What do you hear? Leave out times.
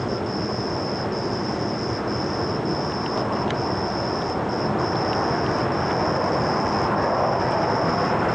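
Crickets trilling steadily in one continuous high-pitched note.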